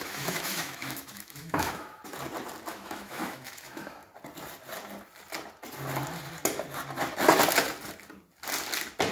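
Plastic bags of kit parts crinkling and rustling in irregular bursts as they are handled and lifted out of a packing tray.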